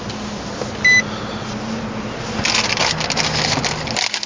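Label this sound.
car chime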